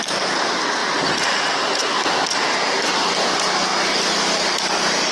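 Steady outdoor traffic hum with the light slap of flip-flop footsteps on brick paving, about one step every half second.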